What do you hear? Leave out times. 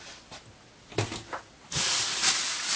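Toy packaging being handled: a few light clicks and taps.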